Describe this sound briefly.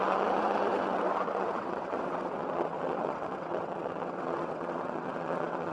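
A flex-wing microlight's two-stroke engine and propeller running steadily at low power while the trike taxis on grass.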